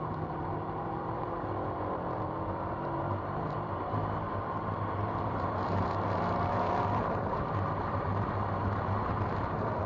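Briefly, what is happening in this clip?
Race car engine heard from on board in an open cockpit while lapping a circuit, its pitch repeatedly climbing and dropping back as the driver accelerates, shifts gear and brakes for corners. Wind rush on the microphone rises at the faster stretches.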